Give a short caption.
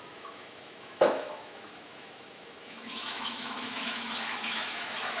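A single sharp knock.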